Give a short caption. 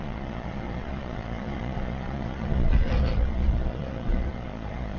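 MAN TGX truck's diesel engine running steadily under way, with road noise.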